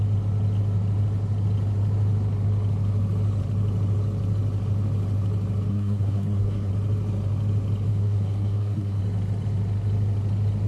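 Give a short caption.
MTZ-82 tractor's four-cylinder diesel engine running steadily, heard from the cab.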